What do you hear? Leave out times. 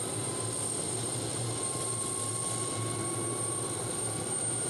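Hughes 500E helicopter's Allison 250 turboshaft spooling up on the ground with the rotor turning.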